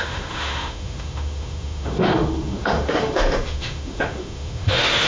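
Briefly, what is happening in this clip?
Sheet-metal squaring shear cutting stainless steel sheet.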